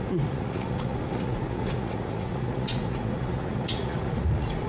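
Close-miked chewing of a crisp cucumber spear: a few sharp, separate crunches over a steady background hum.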